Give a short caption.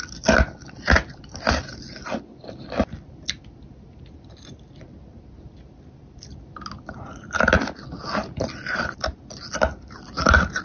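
Hard xylitol candy bears being crunched and chewed, bitten through instead of left to melt in the mouth.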